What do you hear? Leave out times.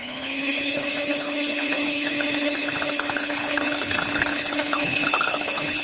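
Electric hand mixer running at a steady speed, its beaters whirring through eggy cake batter in a steel bowl to mix in the baking powder.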